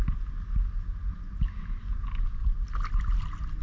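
Sea water sloshing and bubbling around a camera held at or just under the surface, muffled and heavy at the low end, with irregular low knocks as a gloved hand moves through the water.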